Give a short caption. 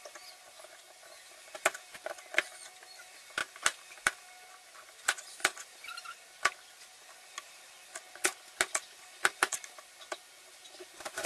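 Kitchen knife cutting peeled taro into strips on a plastic cutting board.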